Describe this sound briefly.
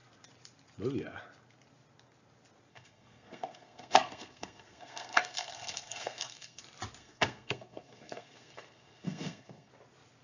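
Crinkling and tearing of trading-card packs and cardboard box packaging being handled and opened, in scattered bursts of rustling with small clicks.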